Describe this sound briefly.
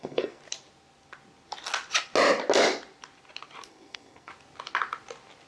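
Cardboard tubes and brown packing tape being handled: scattered light crinkles and taps.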